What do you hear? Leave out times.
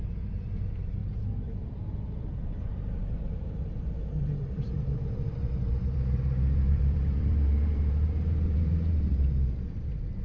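Steady engine and road rumble heard from inside a vehicle driving behind an army truck convoy.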